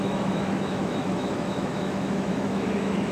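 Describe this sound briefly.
Steady hum of an elevated shinkansen station platform: a constant low drone over an even rumble of machinery and ventilation noise, with no distinct events.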